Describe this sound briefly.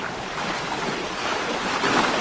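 Sea waves breaking on a rocky shore.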